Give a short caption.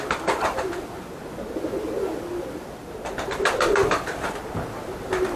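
Caged European goldfinches and other small finches calling in short bursts of rapid, rattling twitter, five or so of them.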